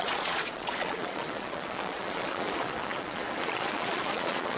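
Sea water lapping and sloshing at the surface, with a few small splashes within the first second.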